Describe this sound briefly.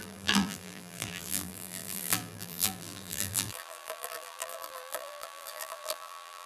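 Masking tape being peeled and torn off a metal knife blade: irregular crackling, crinkling and ripping.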